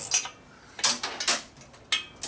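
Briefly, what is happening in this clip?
Irregular metallic clinks, clatters and knocks of hand tools and parts, as an exhaust pipe is worked into place on a motorcycle engine.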